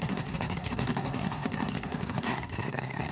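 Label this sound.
motorcycle engine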